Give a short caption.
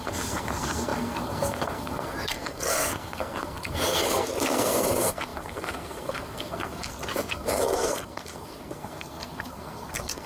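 Several people slurping cold noodles and broth in repeated noisy bursts, with chewing in between.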